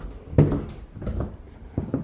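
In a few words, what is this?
footsteps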